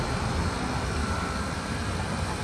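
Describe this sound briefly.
Steady mechanical drone and hiss with a faint, constant high whine.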